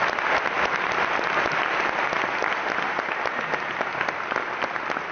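Audience applauding: steady, dense clapping that eases slightly toward the end.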